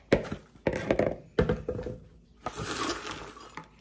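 Several sharp knocks and clinks as a mixing bowl is set down and handled, then a rustle as a metal measuring cup scoops popped popcorn.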